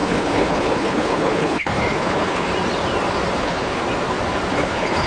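Steady rushing noise of running water, with a few faint, short, high bird chirps. The sound drops out for an instant about one and a half seconds in.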